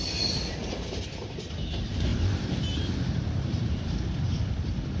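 The tail of a freight train, its box wagons and brake van, rolling past on the rails, with a brief high squeal at the very start, then a steady low rumble as the train moves away.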